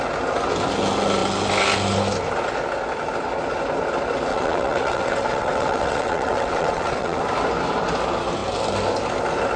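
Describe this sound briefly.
Benchtop drill press motor running steadily, with a few short changes in its sound as the bit is fed down into a wooden piece held on the table.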